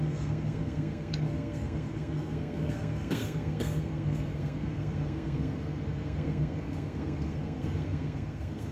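Two light glass clinks about three and a half seconds in, half a second apart, as a glass lid is set on a glass beaker. A steady low hum runs underneath.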